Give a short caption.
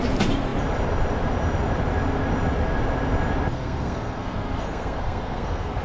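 Mercedes-Benz eCitaro electric city bus driving: steady rolling road and tyre noise.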